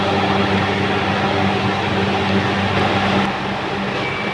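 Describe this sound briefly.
Steady low machine hum, like a motor or fan running.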